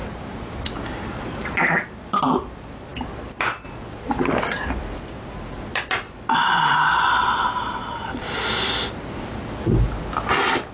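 Shot of soju being poured and drunk, with short clinks and knocks of the glass on the table. About six and a half seconds in comes a long drawn-out voiced 'ahh' breathed out after the shot, followed by breathing.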